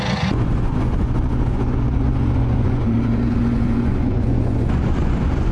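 Benelli TRK 502X parallel-twin motorcycle engine, first idling briefly, then after a sudden change about half a second in, running at road speed under a steady rush of wind and road noise. The engine hum drops away about two-thirds of the way through, leaving mostly wind noise.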